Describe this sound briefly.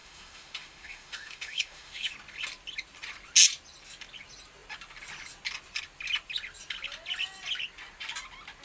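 A flock of caged budgerigars chattering: many short chirps, warbles and squawks in overlapping bursts.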